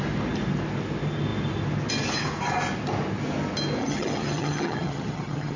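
Flat steel spatula knocking and scraping against an aluminium kadai, with a handful of sharp clinks from about two seconds in, as softened fish heads are broken up in a simmering curry. A steady low hum runs underneath.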